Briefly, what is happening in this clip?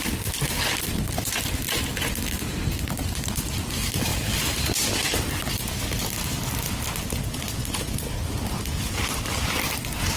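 Dry grass, leaves and sticks crackling and rustling as a fire is lit under a pile of bamboo and branches.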